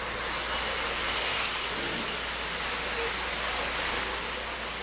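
O-scale model passenger train running past close by, a steady rushing rumble that begins to fade near the end.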